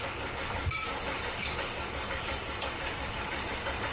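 A few sharp clicks over a steady low hiss: a loud one at the start, then weaker ones about one, one and a half and three seconds in.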